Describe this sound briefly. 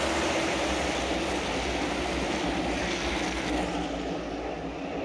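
A pack of NASCAR Cup Series stock cars passing the grandstand at full racing speed, their V8 engines making a dense wall of sound.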